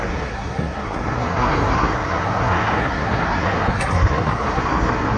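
Jet engines of a twin-engine airliner running as it rolls along the runway: a steady rush with a low rumble underneath.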